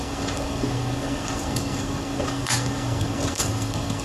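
Small metallic clicks and ticks of tweezers and tiny steel parts on a Kodak Retina IIIc camera's film advance shaft, as its screw, gear and washer are worked loose. There is one sharper click about two and a half seconds in and a lighter one about a second later, over a faint steady hum.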